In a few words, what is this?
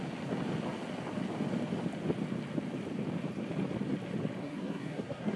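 wind noise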